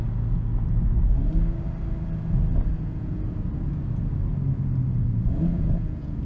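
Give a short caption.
BMW M240i's 3.0 L turbocharged inline-six engine and exhaust while driving.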